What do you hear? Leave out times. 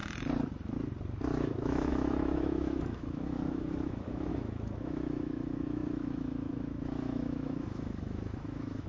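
Dirt bike engine running close to the microphone while riding a wooded single-track trail. The revs rise and fall as the throttle is worked.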